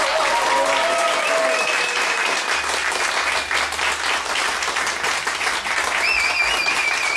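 Audience applauding steadily, with a few wavering high calls from the crowd rising over the clapping.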